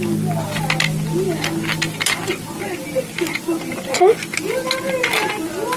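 A child's voice, quiet and indistinct, murmuring under her breath, with a few sharp clicks; the loudest clicks come a little over two seconds in and a little after four seconds.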